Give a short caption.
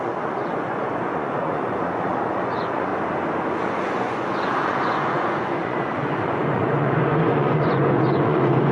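Wide-body jet airliner's engines, a steady noise growing louder throughout.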